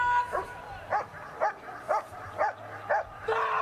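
German Shepherd barking at the protection helper in a steady series, about two barks a second, with a longer call at the start and another near the end.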